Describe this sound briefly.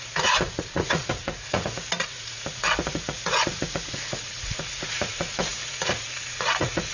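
Napa cabbage, carrot and hot dog slices sizzling in a frying pan while being stir-fried, with a steady hiss. The utensil scrapes and knocks against the pan in many short, irregular strokes.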